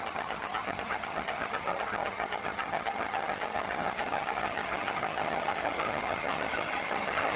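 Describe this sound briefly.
Achenseebahn rack-railway steam locomotive working, its steam and exhaust growing steadily louder, with a few sharper peaks.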